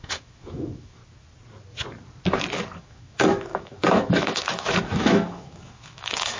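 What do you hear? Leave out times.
Blue fluffy slime with foam beads being poked, pressed and squished by hand, giving sharp, irregular pops and clicks, a dozen or so spread through the stretch.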